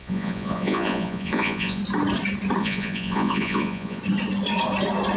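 Tennis ball strikes in a quick doubles rally, racquets hitting the ball about every half second, heard through a television speaker. A steady low hum runs underneath and stops near the end.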